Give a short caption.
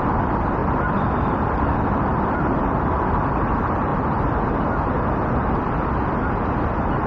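Steady outdoor ambience.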